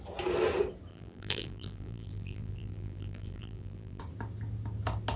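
Light clicks and a short scrape as a plastic measuring cup scoops thick chicken pot pie filling and knocks against a plastic canning funnel set in a glass jar. Faint bird chirps sound in the background.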